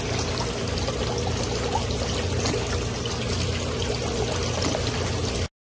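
A thin stream of water falling into a fish pond, steady trickling and splashing that cuts off abruptly near the end.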